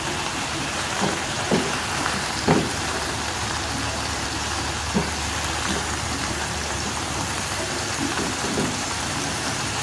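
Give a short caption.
Shrimp, sliced chillies, shallots and garlic sizzling in a little water in a nonstick wok while being stirred with a silicone spatula, with scattered soft knocks of the spatula against the pan. The sizzle grows a little louder as the liquid cooks down.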